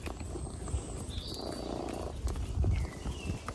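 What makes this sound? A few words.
animal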